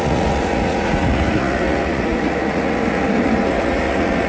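Racing motorcycle engine running at a steady speed, its even drone holding one pitch throughout over a low rumble.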